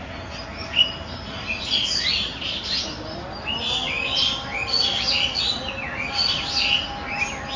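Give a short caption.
Small birds chirping in quick, repeated short calls throughout.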